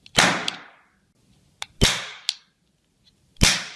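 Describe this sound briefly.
Toy cap-gun revolver firing plastic eight-shot ring caps: a few light plastic clicks as the cylinder is loaded and closed.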